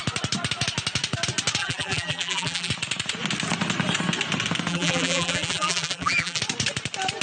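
Sustained rapid automatic gunfire, about ten shots a second, in long unbroken strings that stop shortly before the end. The hosts take it for two different guns firing at once.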